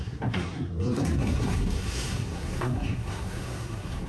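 Schindler elevator arriving at its floor and its two-speed sliding door opening. A sharp clunk about a second in is followed by the door panels sliding for about two seconds, with a click near the end.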